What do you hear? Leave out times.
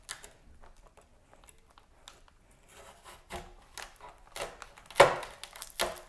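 Kitchen knife prying and cutting into a candied apple's hard candy shell, which cracks and snaps in a series of irregular scrapes and sharp cracks.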